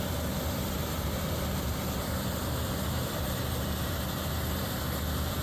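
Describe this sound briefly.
International Harvester 1460 Axial-Flow combine running steadily at harvesting speed, a low diesel drone together with the threshing machinery.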